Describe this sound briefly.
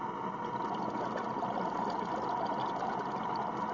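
Underwater sound picked up by a diver's camera: a steady rushing water noise. A scuba diver breathes through a regulator.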